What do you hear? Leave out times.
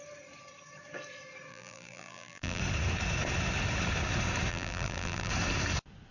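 Food frying in a pan on a portable gas camp stove: sausages sizzling in hot oil.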